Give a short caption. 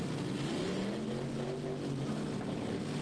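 Demolition derby pickup truck engines revving hard, several at once, rising and falling in pitch as the locked-together trucks push against each other.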